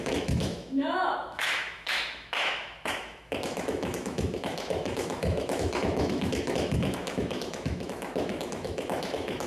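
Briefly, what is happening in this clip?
Tap shoes' metal taps striking a hard studio floor in fast, continuous runs of a repeated tap step, as the step is pushed to top speed.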